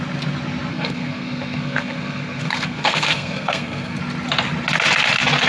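JCB 3DX backhoe loader's engine running steadily while its bucket crushes a bamboo-and-mud wall. The bamboo cracks and snaps a few times from about two and a half seconds in, then splinters in a dense loud run near the end.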